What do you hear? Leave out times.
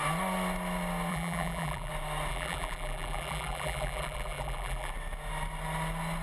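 Suzuki GSX-R1000 inline-four sportbike engine under way on track, heard from a camera on the bike's tail over a steady rush of wind.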